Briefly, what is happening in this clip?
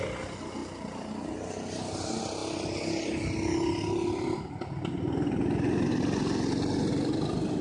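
Go-kart engines running as karts drive laps.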